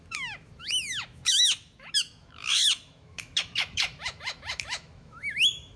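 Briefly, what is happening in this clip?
Indian ringneck parakeets calling: loud, sharp squawks that sweep quickly up and down in pitch, repeated in clusters with short pauses.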